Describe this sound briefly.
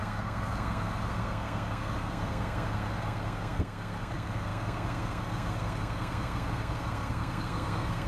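International DT466 inline-six diesel engine idling steadily at about 700 rpm, heard from inside the truck's cab.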